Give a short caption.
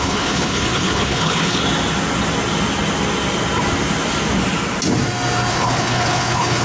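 Citizen A20 CNC Swiss-type lathe running with a steady mechanical hum.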